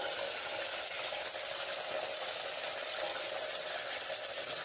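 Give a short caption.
White peas deep-frying in hot oil: a steady rushing sizzle, louder while the pan is covered by its lid.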